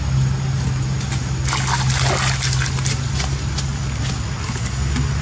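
Young macaques scuffling, with a short cluster of squeals and scrabbling noise about one and a half to two and a half seconds in, over a steady low hum.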